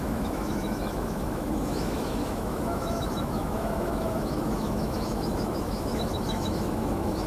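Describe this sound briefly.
Birds chirping over the faint, steady drone of an approaching ALCO diesel locomotive.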